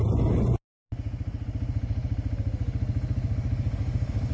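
Honda ATV engines. First a loud engine while riding, which cuts off abruptly under a second in. After a brief gap, quad-bike engines run at low speed with an even, rapid low chugging.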